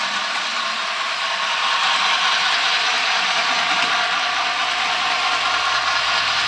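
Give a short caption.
HO scale Bachmann Spectrum 2-6-0 model steam locomotive and its freight cars running on the track: a steady mechanical whirring and rattling of motor, gears and wheels.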